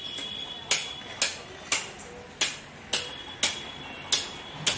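Cleaver chopping into a hanging goat carcass: about eight sharp strikes, roughly two a second.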